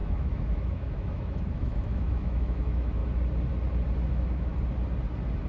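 Inside a moving car's cabin: steady low driving rumble of tyres on the road and the engine at cruising speed.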